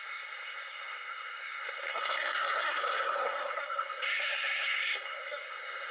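Scuba diver's regulator heard through an underwater camera housing: a stretch of exhaled bubbles gurgling out, then about a second of steady inhalation hiss that starts and stops sharply.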